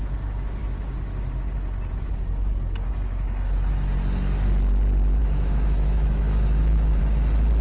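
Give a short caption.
Engine and road rumble of a large vehicle, heard from inside its cab while driving: a heavy, steady low rumble with the engine note shifting in pitch.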